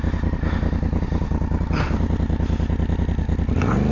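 Adventure motorcycle engine idling with an even pulsing beat, then the throttle is opened near the end and the revs rise.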